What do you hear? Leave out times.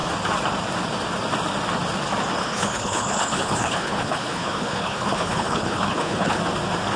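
Steady rain falling on a lawn and trees: an even hiss made of many fine drop patters, holding at one level throughout.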